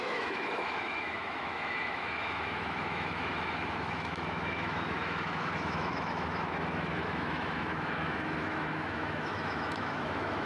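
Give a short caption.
Express passenger train hauled by a WDP 4B diesel locomotive passing close at speed.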